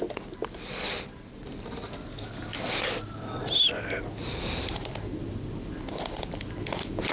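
Scattered light clicks and handling sounds from a Wera click-torque tool as its torque setting is turned down, with a soft breath or whisper about three and a half seconds in.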